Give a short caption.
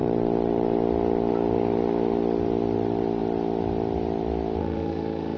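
Motorcycle engine pulling away under acceleration, its note rising steadily.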